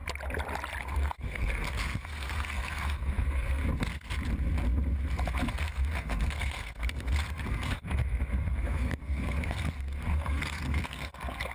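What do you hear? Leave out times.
Rushing, splashing water and buffeting against a GoPro mounted low on the tail of a surfing longboard, with a heavy low rumble.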